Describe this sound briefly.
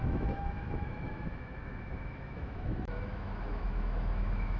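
NS double-deck electric train pulling away, its traction motors whining in several tones that rise steadily in pitch as it speeds up, over a rumble of wheels.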